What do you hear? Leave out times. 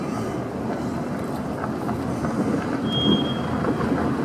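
A vehicle rolling slowly along a gravel drive, heard from inside the cabin: a steady rumble of tyres on loose gravel, with many small crunches and clicks of stones.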